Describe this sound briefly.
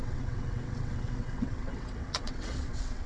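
Articulated tipper lorry's engine running steadily at low revs as the truck creeps forward to shunt round.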